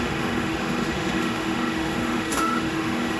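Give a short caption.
Low steady electrical hum over quiet room tone.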